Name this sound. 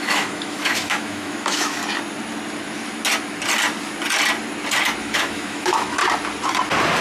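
spoon; traffic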